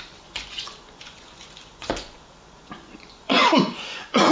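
A few quiet eating clicks, then near the end a man gives two loud coughing groans that fall in pitch, reacting to a mouthful of heavily over-salted food.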